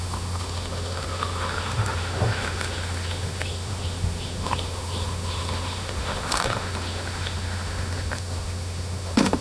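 Steady high buzz of forest insects over a low, steady hum, which fits a distant excavator engine working. A run of short repeated chirps comes about two and a half to five and a half seconds in, then a click, and a sharp knock near the end is the loudest sound.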